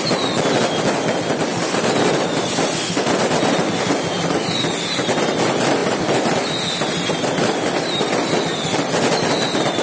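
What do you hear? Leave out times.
Fireworks and firecrackers going off in a dense, continuous crackling barrage.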